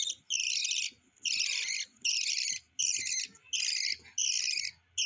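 Budgerigar chicks begging for food: a run of about eight raspy, high-pitched calls, each about half a second long, separated by short gaps.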